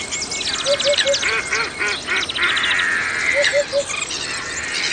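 Reedbed wetland chorus of many birds calling and singing at once, with a low call of three short notes heard twice and quick, evenly pulsed trills above it.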